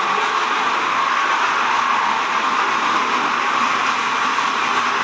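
Single-disc rotary floor sander running steadily as it sands a floor, a constant, even motor-and-pad noise.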